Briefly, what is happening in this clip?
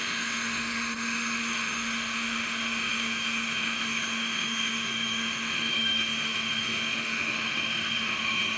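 RC airplane brushless outrunner motor spinning with a steady high whine.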